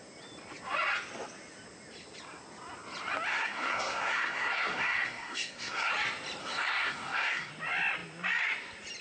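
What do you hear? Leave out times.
Parrots squawking: harsh, raspy calls at irregular intervals, some coming in quick runs of several.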